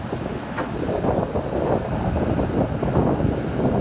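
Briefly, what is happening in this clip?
Liebherr R 974 crawler excavator digging: its diesel engine runs under load while the bucket teeth tear through soil and stones.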